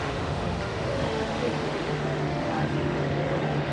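Wooden roller coaster train with PTC cars running along its wooden track: a loud, steady rumble of wheels on the rails.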